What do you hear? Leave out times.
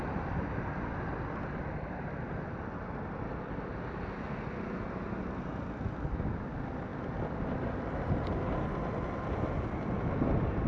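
Engine and road noise of a moving vehicle in city traffic.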